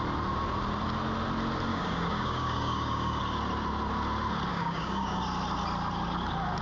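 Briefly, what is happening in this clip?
Go-kart motor running hard through a lap, its whine dropping in pitch into the corners and climbing again on the straights.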